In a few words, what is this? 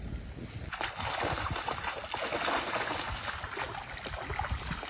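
water splashing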